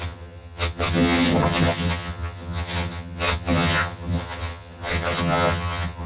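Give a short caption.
Irregular clicks and snaps of plastic curtain hooks being pushed into the runners of a curtain rail, with the rustle of thick velour curtain fabric being handled.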